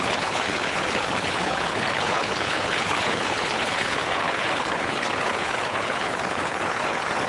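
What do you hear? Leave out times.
Steady rushing noise of a DJI Phantom 4 quadcopter's spinning propellers in flight, picked up by a camera mounted on the drone itself.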